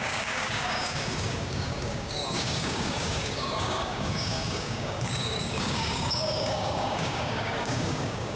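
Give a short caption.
A basketball bouncing on a hardwood court during play, with sneakers squeaking on the floor. The sound echoes through a large indoor sports hall.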